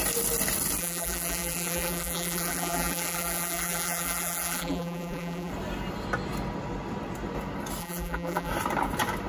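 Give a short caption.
Onions frying in a steel pot on an induction hob.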